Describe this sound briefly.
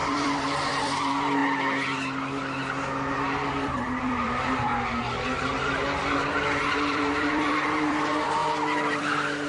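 A car engine held at high, steady revs, its pitch wavering slightly, while the tyres spin and squeal on asphalt in a long burnout.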